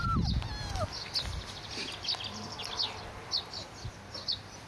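Border collie puppies whining briefly, a few short falling whimpers in the first second, over a small bird chirping high about twice a second. A low rumble sits under the first half-second.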